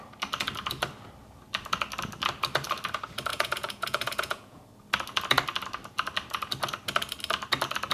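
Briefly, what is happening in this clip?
Mechanical keyboard typing.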